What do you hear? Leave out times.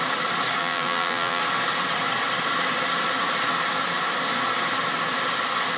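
Small Green Steam Engine running steadily while driving a generator, with an even, unchanging mechanical hum.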